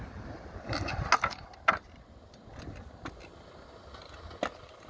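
Freestyle scooter wheels rolling on asphalt with a low rumble, broken by several sharp clacks of the scooter hitting the ground, the loudest between one and two seconds in, and another knock near the end.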